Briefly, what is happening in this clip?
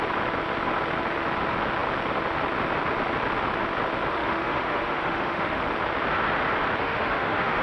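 Steady rush of wind over the onboard camera microphone of a flying HobbyZone Super Cub RC plane, with the steady hum of its Turnigy 3536 brushless electric motor and propeller under the wind.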